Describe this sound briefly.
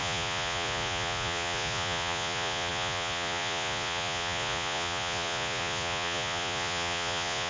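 Steady rush of water pouring over a stone spillway dam into the pond.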